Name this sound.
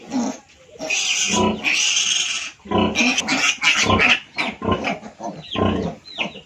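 pig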